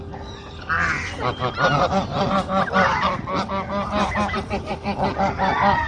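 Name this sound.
peafowl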